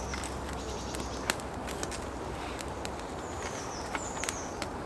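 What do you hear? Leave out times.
Small wood campfire crackling faintly, with scattered sharp pops.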